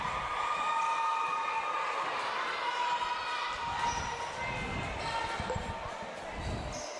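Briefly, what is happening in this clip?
A basketball bouncing on a hardwood gym floor in irregular deep thuds as players dribble up the court, with spectators' voices echoing in the gym.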